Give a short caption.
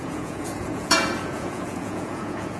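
Cooled, steamed rice flour being rubbed by hand through a fine sieve: a soft, steady rustling scrape.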